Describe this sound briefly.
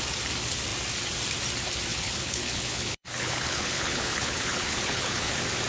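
Steady rain falling, an even hiss with scattered faint drop ticks.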